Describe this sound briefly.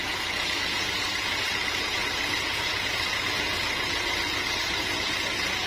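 Band sawmill machinery running steadily, with a constant high whine over a noisy rush.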